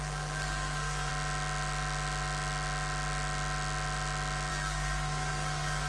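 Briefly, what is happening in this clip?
Steady electrical hiss and hum: a constant low hum under an even hiss, with several fixed high-pitched whines on top, unchanging in level.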